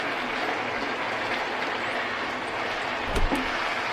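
Chicken curry sizzling in a frying pan while it is stirred with a wooden spatula, with one knock of the spatula against the pan about three and a half seconds in.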